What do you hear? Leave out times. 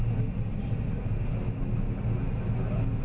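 John Deere 9650 STS combine harvester running steadily under load while harvesting, heard from inside the cab: an even low drone of engine and threshing machinery.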